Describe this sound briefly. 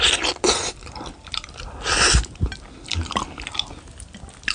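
Close-miked eating of stewed cow's foot held by hand: repeated biting, tearing and chewing of the meat and tendon with irregular mouth smacks.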